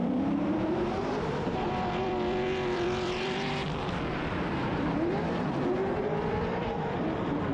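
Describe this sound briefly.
Two drift cars in tandem, engines at high revs.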